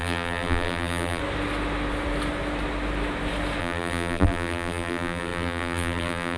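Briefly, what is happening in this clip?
Metal fork clinking against a ceramic bowl a few times while eating.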